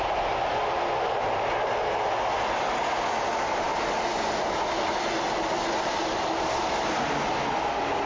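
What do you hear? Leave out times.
A Class 43 HST (High Speed Train) with a diesel power car at each end runs past: a steady diesel engine drone with the rumble of the wheels on the rails.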